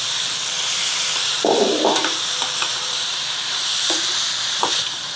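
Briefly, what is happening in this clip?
Onions, spices and chopped tomatoes sizzling faintly in oil in a stainless steel pan, while a metal spoon scrapes and clinks against the pan as they are stirred.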